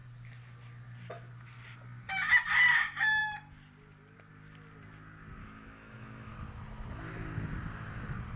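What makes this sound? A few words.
rooster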